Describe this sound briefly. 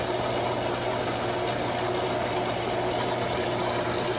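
Aquarium pump or filter running: a steady low hum with an even hiss of moving water.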